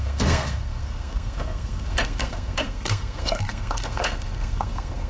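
A sharp knock about half a second in, then a run of light clicks and taps from gloved hands handling the wiring and metal parts of a dismantled window air conditioner, over a steady low rumble.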